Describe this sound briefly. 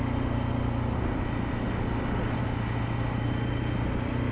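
Motorcycle engine running at a steady speed while riding, under a constant rushing noise.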